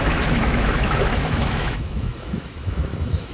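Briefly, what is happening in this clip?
Wind buffeting the microphone outdoors.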